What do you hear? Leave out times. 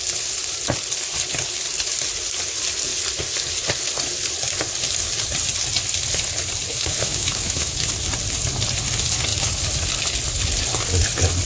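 Whole fish sizzling on a flat-bar iron grill over very hot charcoal embers: a steady high hiss with many small crackles and pops.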